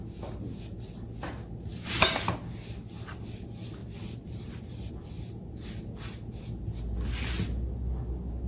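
Round wax brush rubbing neutral wax onto a painted MDF frame in quick, repeated short strokes, with two louder swishes, about two seconds in and near the end. A low hum comes in near the end.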